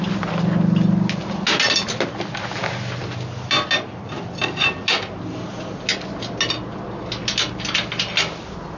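Steel orphan grafting headgate clanking and rattling as its metal panels are swung shut and latched around a doe's neck: a string of irregular sharp metal knocks, the loudest about two, four and five seconds in.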